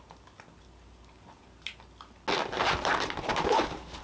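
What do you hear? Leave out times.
A canvas tote bag being handled and rustled.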